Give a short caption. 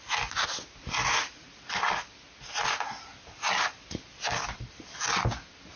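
A thin stick poking and scraping through moldable play sand on a plastic tray.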